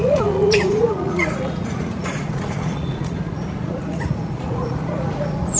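A macaque's wavering, warbling call for the first second and a half, over a steady low hum, with a few sharp clicks, the loudest just before the end.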